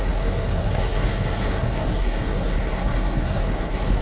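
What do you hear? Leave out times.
Steady low rumble of a car's cabin, engine and road noise with no distinct events.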